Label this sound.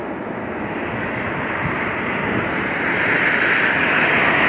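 jet airliner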